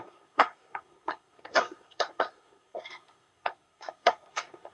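Hand screwdriver driving a wood screw through a metal toilet mounting bracket into laminate flooring over OSB: a string of uneven clicks and ticks, about three a second, with no cracking from the laminate.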